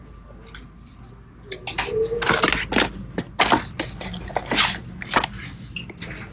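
Cardboard cosmetic boxes being handled and pulled off a store shelf: a run of sharp clicks, crackles and scrapes starting about two seconds in, loudest in the middle, then fading.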